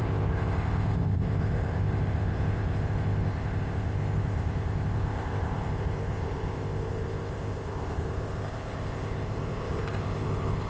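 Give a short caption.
John Deere 6420 tractor's four-cylinder diesel engine idling steadily.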